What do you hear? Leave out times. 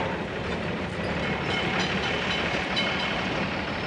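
Street tram running on its rails, wheels clattering.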